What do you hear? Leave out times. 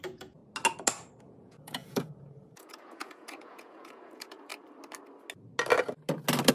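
Aluminium cans, fruit and plastic storage bins being handled and set down: a run of clicks, knocks and clatters over a steady hiss.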